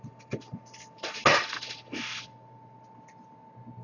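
Trading cards and foil card packs being handled on a glass-topped table: a few light clicks and one sharp tap about one and a half seconds in, with short rustles of card wrappers.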